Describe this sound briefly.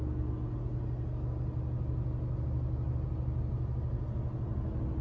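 Heavily loaded semi truck's diesel engine droning steadily as it pulls up a grade, heard from inside the cab along with road noise.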